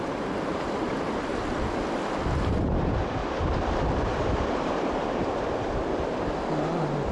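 Fast river water rushing over rocks, with wind buffeting the microphone, strongest in gusts from about two to four and a half seconds in.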